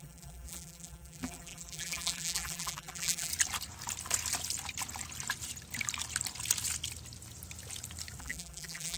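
Muddy water splashing and trickling in a plastic bucket as a bamboo sieve basket is lifted out and a hand stirs through the water, rinsing freshly caught fish. A run of small irregular splashes is busiest in the middle.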